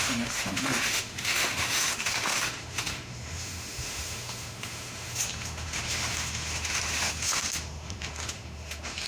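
Masking tape being peeled off painted window trim and crumpled in the hands: irregular crinkling and crackling with a few sharper snaps.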